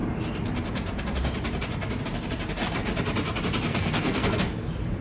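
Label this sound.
paintbrush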